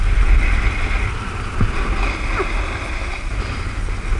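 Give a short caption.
Snowboard sliding and scraping over groomed snow, a steady rushing hiss.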